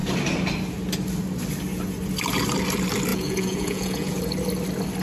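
Water from a Hoshizaki drinking-water dispenser pouring in a thin stream into a plastic PET bottle, filling it, with a steady low hum underneath.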